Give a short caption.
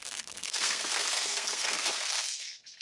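Clear plastic wrapping crinkled and crumpled in the hands.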